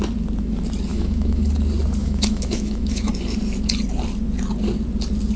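Mouth chewing and biting crushed ice, with sharp icy crunches at irregular intervals; the loudest crunch comes about four seconds in. A steady low hum runs underneath.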